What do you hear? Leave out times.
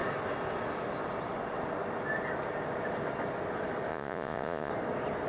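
A Class 66 diesel locomotive running light engine at low speed.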